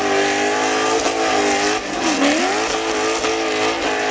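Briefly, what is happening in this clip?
Engine of the Sledgehammer Ultra4 rock-racing buggy revving in repeated rising and falling surges as it climbs a steep boulder face.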